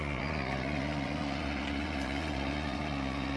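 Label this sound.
road roller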